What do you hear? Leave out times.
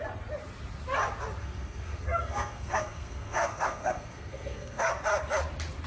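A run of short, high bark-like yaps, often in quick twos and threes.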